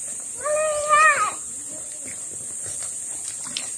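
A dog whining: one short, high-pitched cry that rises at the end, about a second in.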